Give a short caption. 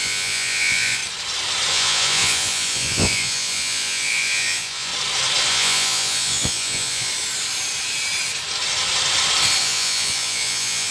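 Angle grinder with a thin 125 mm, 0.8 mm-thick Type 42 cut-off wheel cutting through steel: a loud, high-pitched screech of the abrasive wheel on metal.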